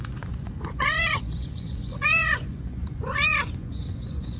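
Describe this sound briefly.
Orange-and-white cat meowing repeatedly.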